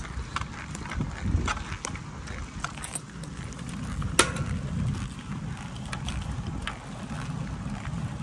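Road bicycle climbing slowly on coarse asphalt: a steady low rumble of tyres and wind on the microphone, with scattered light ticks and one sharper click about four and a half seconds in.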